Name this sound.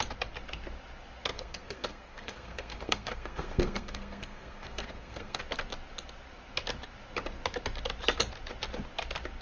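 keyboard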